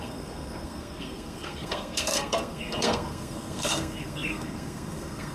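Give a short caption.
A whole pumpkin being lowered into a stainless steel steamer pot onto a ceramic bowl, knocking and clattering against the metal and china several times.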